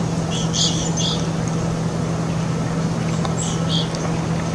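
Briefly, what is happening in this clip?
Black-capped chickadees giving short, high chirps in a few scattered bursts, over a steady low hum.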